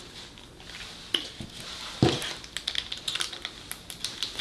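Close-up eating sounds of chewing, with the crinkle and small crackles of a plastic sauce packet being handled and torn open. A quick run of small clicks fills the middle and later part, and there is one louder soft thump a little after two seconds.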